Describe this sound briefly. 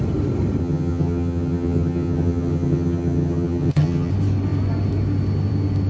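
Steady drone of an airliner in flight heard inside the passenger cabin: engine noise and rushing air with a low hum.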